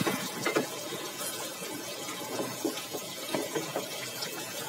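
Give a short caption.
Wooden spatula stirring chicken pieces through a wet masala and yogurt gravy in a pot, with soft, irregular scrapes and wet squelches over a faint steady frying hiss.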